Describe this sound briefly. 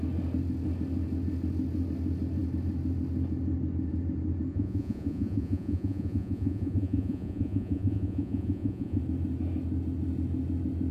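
Steady low drone of a tugboat's diesel engines, heard from on deck while under way.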